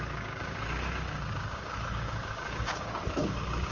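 Engine of a small loader running at a steady idle, a low even hum. Two short clicks sound about three seconds in.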